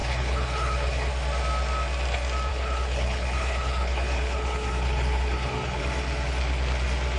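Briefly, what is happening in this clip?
Ride-on double-drum asphalt roller running with a steady, deep drone while it compacts a fresh asphalt patch.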